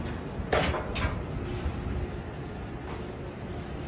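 Steel container lashing rods clanking, with a few sharp metallic clanks, the loudest about a second in, over a steady low rumble.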